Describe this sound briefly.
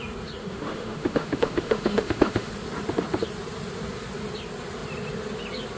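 Honeybees buzzing in a steady hum around an open hive during an inspection. A few sharp knocks break in.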